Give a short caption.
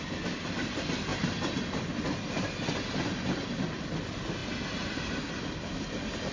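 Freight train of open-top hopper and gondola cars rolling past close by: a steady rumble of steel wheels on rail, with clicks and clatter as the wheels cross rail joints.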